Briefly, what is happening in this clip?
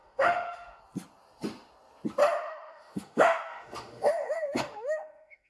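Dogs, cockapoo type, barking in a string of loud barks, some short and sharp and some drawn out.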